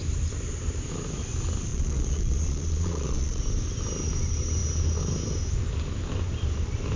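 A domestic cat purring, a low continuous rumble, while it is stroked by hand.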